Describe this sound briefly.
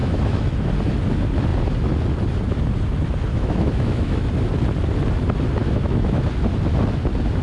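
Car driving at a steady cruising speed: a constant low rumble of tyre, road and wind noise that does not change.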